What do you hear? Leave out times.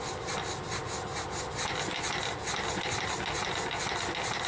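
Mountain bike's simple front suspension fork being pushed down and let back up again and again, its freshly greased inner tubes sliding in the seals with rubbing and clicking.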